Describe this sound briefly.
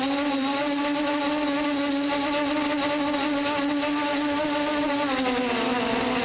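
Electric motors and propellers of an RC aircraft in flight, a steady whine with many overtones whose pitch wavers with throttle.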